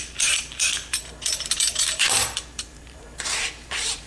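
Metal vegetable peeler scraping down a raw carrot in quick strokes, about three a second. About two seconds in comes one louder clack as the peeler is put down on the plastic cutting board, followed by a softer rustle of carrot peel.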